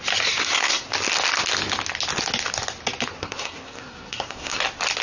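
Crinkling of a plastic blind-bag toy wrapper being handled, in several rustling bursts with a short lull about three and a half seconds in.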